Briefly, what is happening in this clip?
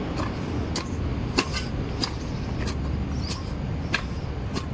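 Metal spade blade chopping and scraping into sandy soil and vegetable and fruit peels.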